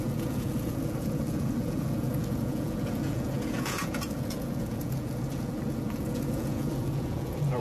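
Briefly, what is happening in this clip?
Pellet smoker running with a steady hum, with a few sharp clinks of a metal spatula against the grill grate as the meat is lifted off.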